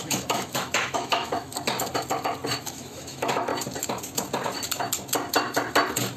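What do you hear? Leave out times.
Rapid, repeated knocking and scraping of a knife working along a fish on a wooden cutting board as it is filleted and skinned.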